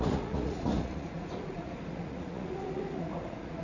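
Two dull knocks, about two-thirds of a second apart, over a steady low hum.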